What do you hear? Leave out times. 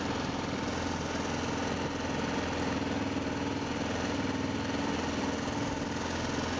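Motorcycle engine running steadily, heard from on board the bike, its pitch and loudness holding even throughout.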